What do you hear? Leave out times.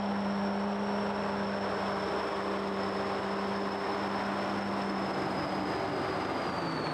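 Kirovets K-700A tractor's V8 turbo diesel running at high revs with a high whine that follows the engine speed.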